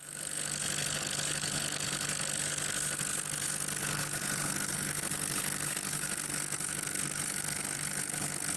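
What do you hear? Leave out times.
MEP-804B 15 kW military diesel generator set, its Yanmar four-cylinder diesel engine running steadily at constant speed with an even hum.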